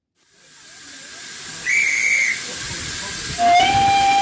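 Steam locomotive hissing as it fades in. About two seconds in, a short high-pitched whistle blast sounds, and a longer, lower whistle begins about a second and a half later.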